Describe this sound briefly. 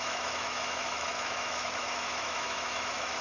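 A steady, unchanging machine-like hum and hiss, with several fixed tones in it, like a motor running.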